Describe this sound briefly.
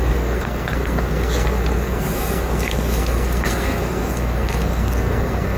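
Elderly greyhound eating soft, moist food from a bowl: small wet chewing and mouth clicks, scattered and irregular, over a steady low hum.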